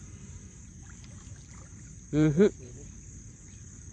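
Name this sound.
insects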